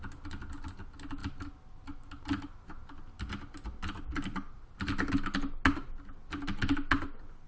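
Computer keyboard typing: scattered keystrokes at first, then quick runs of rapid clicks in the second half.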